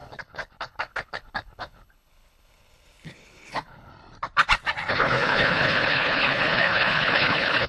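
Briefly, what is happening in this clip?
Badger vocalizing.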